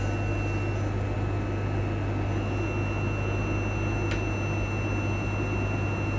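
Steady low hum and ventilation noise inside a standing Class 334 electric multiple unit, with a thin high whine held throughout. A single faint click comes about four seconds in.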